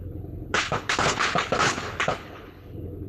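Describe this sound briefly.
Assault rifle fire from MA-1 Mk2 and Wa-81 rifles.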